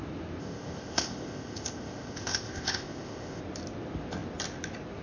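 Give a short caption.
Small wooden stamp-game tiles clicking and clacking as they are picked from their box compartment and dropped one by one into a palm: a string of light, irregular clicks.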